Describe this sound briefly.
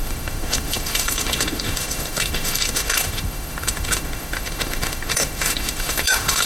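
Plastic piping bags crinkling and rustling as they are handled and squeezed, with a few brief louder crinkles and soft dull bumps.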